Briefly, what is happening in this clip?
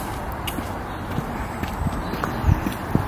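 Footsteps on a stone-paved path at an even walking pace, each step a short low knock over a steady outdoor hiss.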